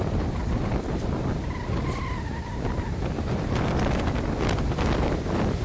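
Strong wind buffeting the microphone over breaking storm surf on a sandy beach. A brief wavering whine-like tone comes about two seconds in.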